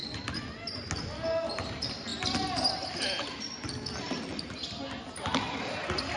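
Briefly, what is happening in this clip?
Basketball bouncing on a hardwood court in repeated sharp knocks as players dribble, with spectators' voices calling out over it.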